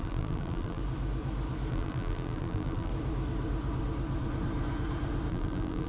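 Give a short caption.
Semi-truck engine and road noise heard inside the cab while driving, a steady low rumble.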